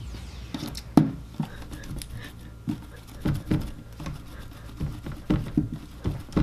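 Hands rolling and pressing Crazy Aaron's Angry Putty on a hard tabletop: a run of soft, irregular thumps and pats, about two a second, with one sharper tap about a second in.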